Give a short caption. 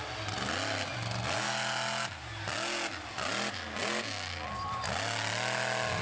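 Avenger monster truck's engine revving hard, its pitch rising and falling again and again as the truck is driven and jumped.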